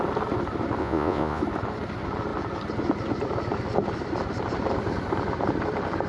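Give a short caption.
Honda Shadow ACE 750 cruiser's V-twin engine running as the tyres crunch and crackle over loose, rough gravel.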